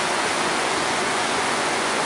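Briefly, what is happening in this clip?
Steady rain, heard as an even, unbroken hiss with no single drops or thunder standing out.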